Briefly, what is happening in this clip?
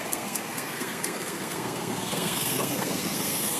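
Highway traffic passing close by: trucks, coaches, cars and motorbikes, with engine and tyre noise.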